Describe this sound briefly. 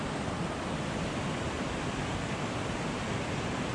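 Rushing creek water: the steady noise of a fast, turbulent current.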